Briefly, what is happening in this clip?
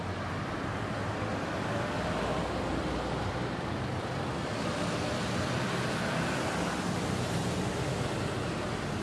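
Airbus A350-941's Rolls-Royce Trent XWB jet engines at takeoff thrust as the airliner lifts off and climbs.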